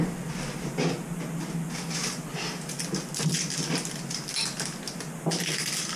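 Scattered light knocks and rustling of things being handled, with a short hissy scraping stretch near the end.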